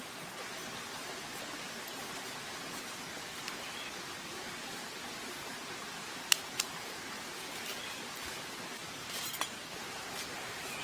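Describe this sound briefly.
Steady outdoor jungle ambience: an even rushing hiss, broken by a few sharp single cracks and faint, scattered bird chirps.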